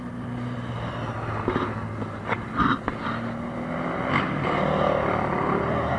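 Motorcycle and quad bike engines idling with a steady low hum, with a few sharp knocks in the first half. A quad's engine grows louder in the second half as it passes close by.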